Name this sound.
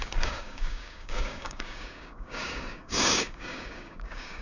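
breathing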